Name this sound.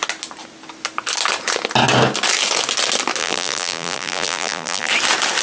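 plastic bag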